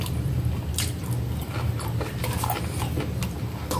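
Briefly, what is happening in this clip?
Close-up mouth sounds of a person chewing boiled beef and stewed vegetables.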